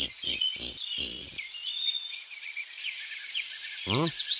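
Wildlife ambience of chirping birds and insects, with a quick run of short pitched calls in the first second and a half and another single call about four seconds in.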